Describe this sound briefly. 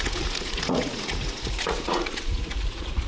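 Coral trout fillets sizzling in a non-stick frying pan on a portable gas stove: a steady crackling hiss.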